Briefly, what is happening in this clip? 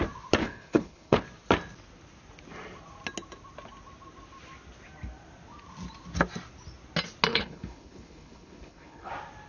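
Pestle pounding garlic and red chili in a clay mortar.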